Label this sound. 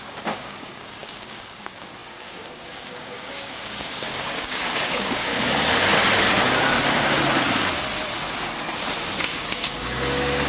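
off-road vehicle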